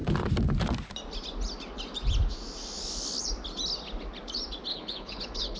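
About a second of footsteps, then a flock of pine siskins calling high in white spruces: many quick high chirps overlapping, with one longer drawn-out call a couple of seconds in.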